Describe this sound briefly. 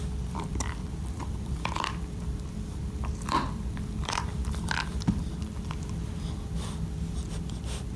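A chow chow gnawing on a chew.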